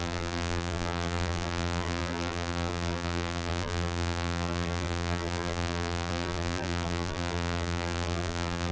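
IHI XF9-1 low-bypass fighter turbofan running with its afterburner lit, held at one thrust step of a maximum-thrust test: a loud, steady rushing noise with a low hum beneath.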